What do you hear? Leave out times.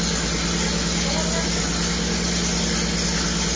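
Vintage hot-rod race car's flathead engine idling steadily, its idle speed shifting up and down several times as it is adjusted at the carburetor.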